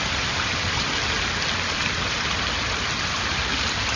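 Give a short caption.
Small waterfall pouring from a stone-wall spout into a koi pond, a steady light splashing of water.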